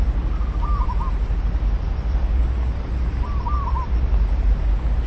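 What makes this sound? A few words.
bird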